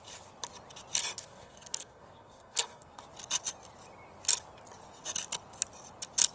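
Spyderco Paramilitary 2 folding knife, a full-flat-ground S30V blade, cutting chunks out of a wooden board: a dozen or so sharp, crisp cuts at irregular intervals.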